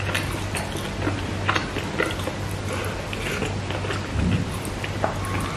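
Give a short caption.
Close-up chewing and mouth sounds of a person eating roast pork (BPK) in a blood-and-chili sauce by hand, with many small irregular clicks throughout.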